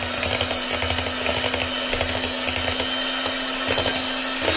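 Electric hand mixer running at low speed, its beaters whipping chilled whipping cream and clicking against the bowl. About four and a half seconds in, the motor's note jumps higher and the clicking stops.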